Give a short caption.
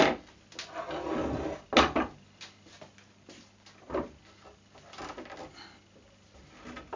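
Steel bar clamps and clamped wooden strips being handled on a wooden workbench: scattered knocks and clicks.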